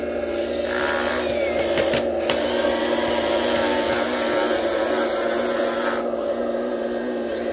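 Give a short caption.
Radio-controlled Kobelco model excavator running with a steady motor and pump whine.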